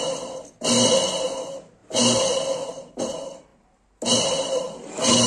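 A washing machine's capacitor motor is switched on in short bursts, about once a second, turning the belt and pulley. Each burst starts with a hum and a whirring hiss that die away as the motor coasts. The live wire is touched to the windings by hand to imitate the wash agitation, where the control board's triacs switch the motor from one direction to the other.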